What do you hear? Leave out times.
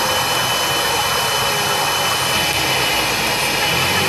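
Bus on the move, heard from inside the cabin: steady engine and drivetrain hum with a thin high whine over it.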